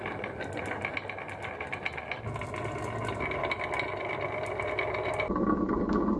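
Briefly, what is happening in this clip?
A crowd of glass marbles rolling down a zigzag groove carved in a wooden track.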